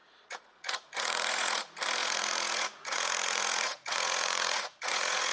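Cordless impact wrench with a 17 mm socket hammering the magneto rotor nut tight on a Yamaha Crypton crankshaft. Two short blips, then five bursts of about a second each with brief pauses between.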